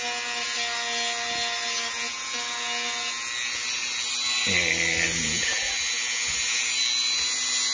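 Handheld rotary tool (moto tool) with a small wire-brush wheel running steadily at a slightly raised speed, brushing a small metal motor brush clip to polish off old solder and grime.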